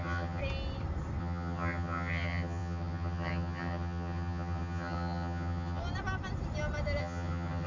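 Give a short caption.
Steady low road and engine rumble inside a motorhome cab at motorway speed, with a voice over it throughout.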